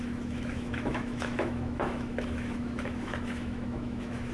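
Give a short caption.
Fork stirring a wet flour-and-cream biscuit dough in a plastic mixing bowl, with irregular clicks and scrapes as it knocks against the bowl. A steady low hum sounds underneath.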